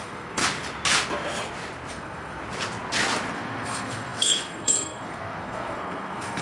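Metal tools and a pan being handled at a coal forge: several short rubs and scrapes, then two brief metallic clinks a little past halfway.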